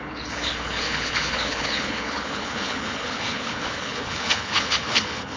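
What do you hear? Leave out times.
Aerosol intake cleaner hissing out of a red extension straw into the passages of a chainsaw carburetor body.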